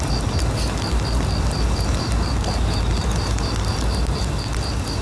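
Wood fire crackling with scattered sharp pops over a low steady rumble, while an insect chirps in a fast, even pulse.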